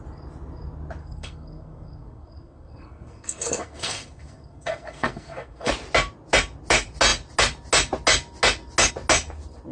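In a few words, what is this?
wrench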